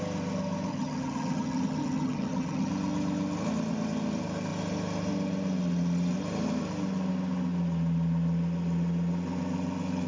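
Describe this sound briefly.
Lamborghini Murcielago V12 idling with a few short throttle blips.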